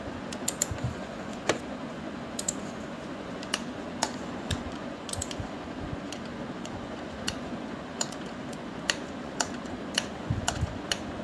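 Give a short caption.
Computer keyboard keys and mouse buttons clicking at irregular intervals, over a steady low background hum.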